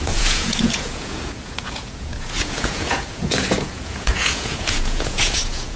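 Pen scratching on a paper journal page, then paper handling and metal tweezers clicking and tapping on the page, with one sharp tap a little past halfway.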